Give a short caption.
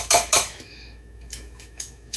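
Wire whisk stirring a thick yogurt marinade in a glass bowl, its metal wires clicking rapidly against the glass.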